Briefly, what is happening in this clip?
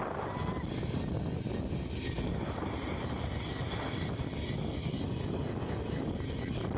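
Wind rushing over a head-mounted action camera's microphone during a zip line descent at about 40 mph, with the trolley running along the steel cable.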